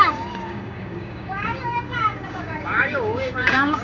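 Adults and children talking and calling out in the background, with several short stretches of voices and no clear words.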